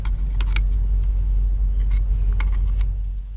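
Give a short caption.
Scattered small clicks and scrapes of a screwdriver and pick working at a black plastic lawnmower primer-bulb housing to free its retaining clip, over a steady low rumble.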